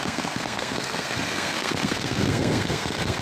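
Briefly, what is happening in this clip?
Hail and heavy rain pelting down.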